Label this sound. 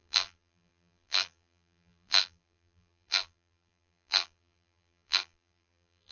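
clock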